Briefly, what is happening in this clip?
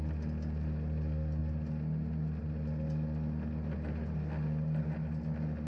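A truck and its Salt Dogg SHPE2000 V-box salt spreader running while the spinner throws salt onto wet pavement: a steady low mechanical hum over a hiss of noise.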